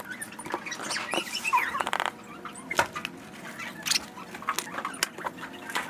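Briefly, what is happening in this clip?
Fast-forwarded audio: high-pitched, squeaky chatter from a sped-up recording, with many quick clicks and knocks throughout.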